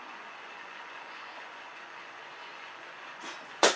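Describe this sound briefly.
Softball batting practice.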